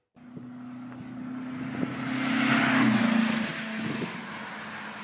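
A motor vehicle passing by: the engine note swells to its loudest about two and a half seconds in, drops a little in pitch as it goes past, then fades.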